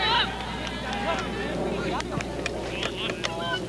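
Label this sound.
crowd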